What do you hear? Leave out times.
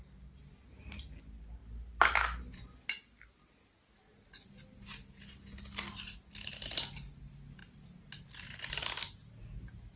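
Slate cubes being scraped and rubbed clean, heard as faint, irregular short scratchy strokes with a few sharp clicks.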